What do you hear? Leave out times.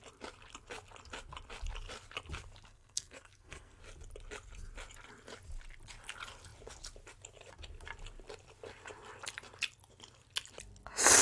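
Close-miked eating of spicy instant noodles.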